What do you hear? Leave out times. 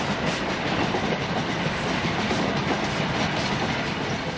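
A Class 56 diesel locomotive hauling a rake of coal hopper wagons runs past with a steady low engine drone and wagon rumble that grows louder.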